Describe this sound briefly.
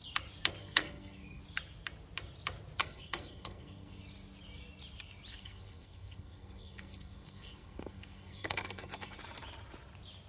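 Light taps of a rubber mallet starting a plastic glide into the cup of a wrought iron chair foot, in short runs of quick taps with pauses between them. The glide is going in crooked rather than straight.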